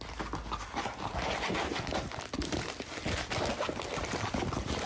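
Irregular rustling, crinkling and light tapping as a rolled diamond-painting canvas and the plastic bags of drills rolled inside it are handled.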